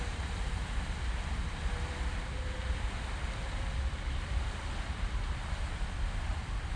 Düsseldorf, Hofgarten, Fontänenbrunnen
Rauschen des Fontänenbrunnens " de gröne jong" und das Rauschen des Verkehrs von der Hofgartenstrasse, an einem leicht windigen Nachmittag
soundmap nrw: topographic field recordings & social ambiences